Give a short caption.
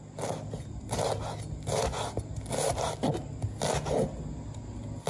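A cleaver chopping fast on a wooden chopping board, cutting garlic, spring onions and red chillies in quick runs of knife strikes.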